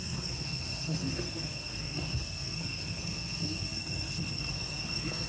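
Outdoor insect chorus: a steady, even high-pitched drone throughout, with a low rumble underneath.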